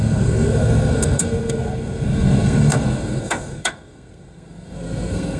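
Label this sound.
metal tapping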